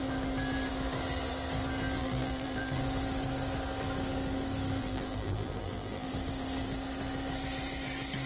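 Qualcast electric pressure washer running steadily, its motor and pump giving a constant-pitched hum, with the hiss of the spray hitting the motorcycle.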